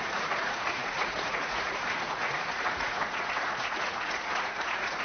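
Studio audience applauding: many people clapping at once in a dense, steady patter.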